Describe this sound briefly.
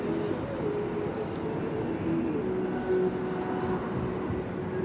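City street traffic noise: cars passing on the road.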